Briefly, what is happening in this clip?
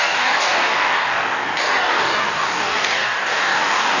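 Ice hockey play on a rink: a steady rushing noise of skates on ice with a few sharp clacks of sticks and puck.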